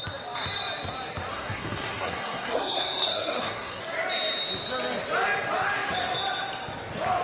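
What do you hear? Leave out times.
Volleyball match in an echoing gym: many voices talking and calling out, the ball being struck now and then, and sneakers squeaking sharply on the hardwood court again and again.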